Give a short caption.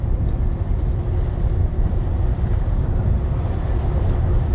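Wind buffeting the microphone over a steady low hum from a boat engine.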